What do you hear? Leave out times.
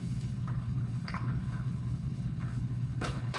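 Glass dessert cups and jars of panna cotta being set down one by one on a baking tray, with a series of short glass knocks and clinks, over a steady low hum.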